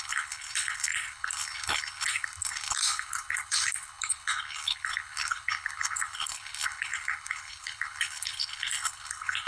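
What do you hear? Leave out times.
Kittens crunching dry kibble from ceramic bowls: a quiet, irregular run of small crunches and clicks.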